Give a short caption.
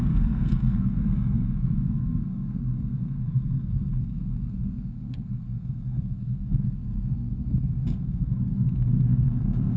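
BMW E46 car driving on a country road, heard from inside the cabin.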